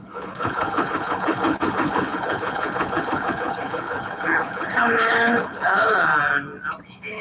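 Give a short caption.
Baby Lock Jubilant computerized sewing machine stitching in several runs.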